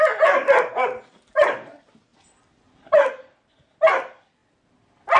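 A dog barking in play over a toy: a quick run of four or five barks in the first second, then single barks about once a second.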